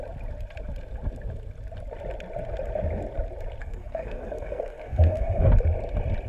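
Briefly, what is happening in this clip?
Muffled water sounds picked up underwater.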